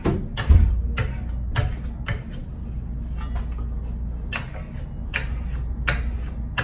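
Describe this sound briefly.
Metal burnishing trowel stroking over wet black Venetian plaster.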